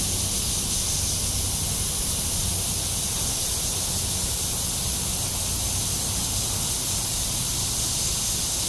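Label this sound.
cicadas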